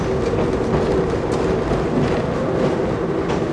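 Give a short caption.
Kiha 10 rail bus running along the line: the steady drone of its diesel engine and transmission with the clicking of rail joints.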